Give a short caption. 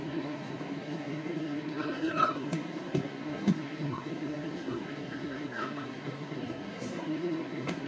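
Inside a Class 323 electric multiple unit on the move: a steady electric traction whine over running noise.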